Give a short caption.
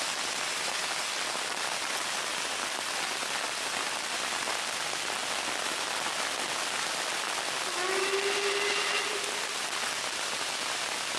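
A steady hiss throughout.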